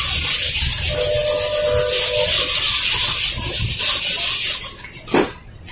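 Whiteboard eraser scrubbed back and forth over marker lines on a whiteboard, a run of quick rubbing strokes that stops about four and a half seconds in, followed by a single sharp click.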